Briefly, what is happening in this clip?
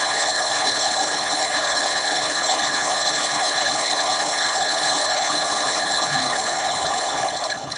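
Warn M8000 winch's electric motor and gear train running with a steady whine, operated from the handheld remote.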